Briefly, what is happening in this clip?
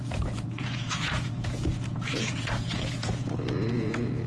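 Pages of a large softcover origami diagram book being turned by hand: several short papery swishes and rustles, spaced irregularly.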